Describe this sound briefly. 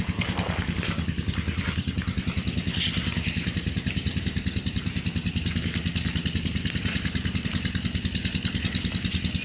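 Belarus 510 tractor's diesel engine idling steadily, an even rapid beat that holds the same pace and level throughout.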